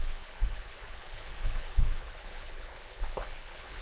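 Curried chicken pieces frying in a wok, with a steady sizzle and a few low bumps as the wok and wooden spoon are handled for stirring.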